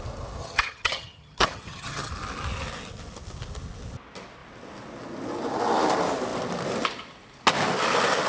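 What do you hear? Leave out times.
Skateboard wheels rolling on concrete and asphalt, with several sharp clacks of the board popping, landing and hitting the ground as tricks are missed.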